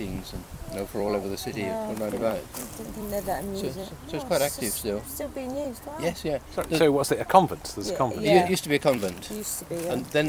Walk Three: Convent and Catholic Church